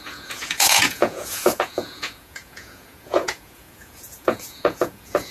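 Scattered light clicks and taps of a screwdriver, small screws and plastic hair-dryer parts being handled during disassembly, with one sharper click about half a second in.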